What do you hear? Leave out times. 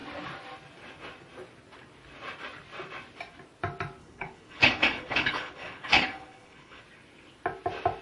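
Metal spoon stirring and scraping candied fruit in a stainless-steel saucepan: irregular clinks and scrapes against the pan, some with a short metallic ring.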